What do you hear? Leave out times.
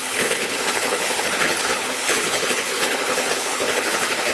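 Electric hand mixer with twin beaters running steadily, whisking cake batter in a plastic bowl.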